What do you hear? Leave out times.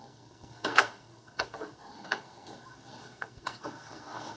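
Scattered faint clicks and light knocks from handling a manual paper guillotine, with a stack of paper being squared against its back gauge and a hand at the machine's knob.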